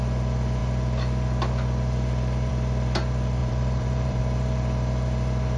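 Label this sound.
tractor engine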